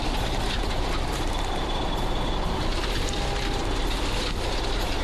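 John Deere tractor engine running under load while its arm-mounted hedge-cutter head spins and chews through brush and branches: a steady low drone under loud, dense cutting noise, with a few faint cracks.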